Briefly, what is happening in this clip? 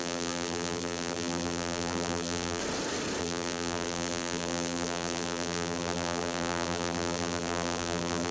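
DL2 motor draisine running along the rails at speed, its engine running steadily and loud without change.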